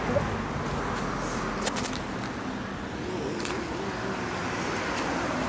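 City street traffic: a steady hum of passing cars and road noise, with a couple of sharp clicks about two seconds in.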